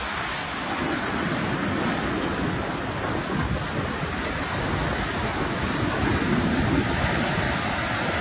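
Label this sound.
flood water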